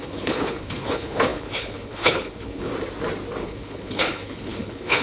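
Irregular sharp snaps and thuds, about two a second, from two karateka performing blocks, punches and a kick in bare feet on a wooden floor: gi cloth snapping with each technique and feet striking and sliding on the boards.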